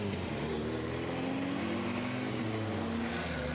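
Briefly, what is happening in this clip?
A line of race cars pulling away one after another, their engines accelerating past in overlapping rising and falling notes.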